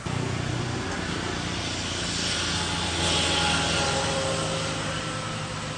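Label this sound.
vehicle engine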